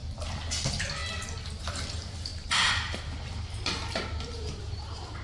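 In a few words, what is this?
water splashing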